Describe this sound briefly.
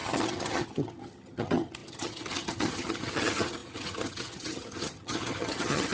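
The plastic inner bag of a boxed cake mix and its cardboard box being handled and pulled open: continuous crinkling and rustling of plastic with scattered sharp clicks and taps.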